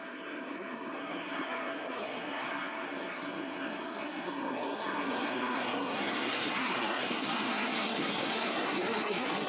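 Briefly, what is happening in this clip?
Embraer KC-390's two IAE V2500 turbofan engines on landing approach, gear down: a jet rumble growing steadily louder as the aircraft draws near.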